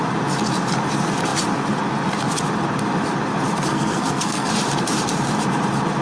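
Saudi riyal banknotes being thumbed through and counted by hand: soft, irregular papery flicks and rustles over a steady background hiss, bunched in several short flurries.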